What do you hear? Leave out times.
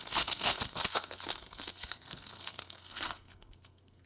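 Foil wrapper of a football trading card pack being torn open and crinkled by hand.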